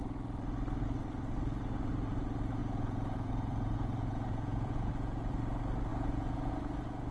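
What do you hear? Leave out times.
Royal Enfield Himalayan's single-cylinder engine running steadily as the motorcycle is ridden at an even speed.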